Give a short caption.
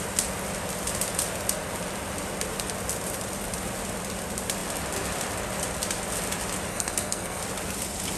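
Thick bone-in beef steaks sizzling on a grill over glowing embers, fat flaring in the flames with a steady crackle and scattered sharp pops. A steady low hum runs underneath.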